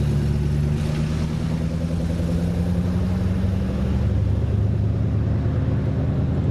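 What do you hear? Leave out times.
Supercar engines running at low speed as cars pull through the street one after another.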